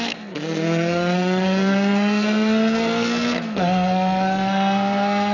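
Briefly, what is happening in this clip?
A Ferrari F430's V8 with a Novitec Rosso exhaust and an Audi R8 accelerating hard from a standing start.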